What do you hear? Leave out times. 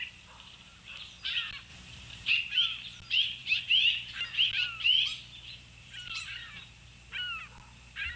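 Small songbirds chirping and singing, mostly quick downward-sliding notes.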